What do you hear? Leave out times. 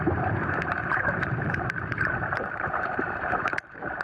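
Underwater sound: a steady rushing water noise with many small clicks and crackles.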